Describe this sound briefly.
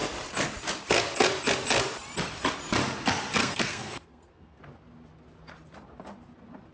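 Workshop teardown sounds of a Kayo EA110 electric quad being stripped: irregular clicks and clatter of parts and plastics coming off, with short bursts of a power tool, broken by brief quiet gaps.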